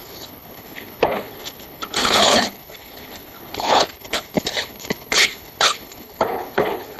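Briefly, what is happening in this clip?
A steel bricklaying trowel scraping wet mortar off perforated red facing bricks, with sharp knocks of trowel on brick as each brick is tapped down to the line. About a dozen separate scrapes and knocks, with short pauses between them.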